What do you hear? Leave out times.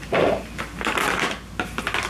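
A cardboard Funko Pop box being opened and its clear plastic insert and bagged vinyl figure handled: irregular plastic crinkling and cardboard rustling, with several sharper crackles.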